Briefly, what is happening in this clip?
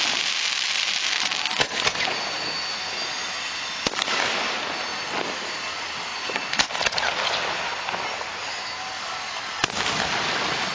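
Aerial fireworks display: shells launching on sparkling tails and bursting overhead.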